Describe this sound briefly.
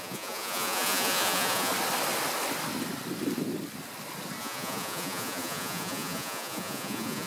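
Ocean surf washing in, with wind.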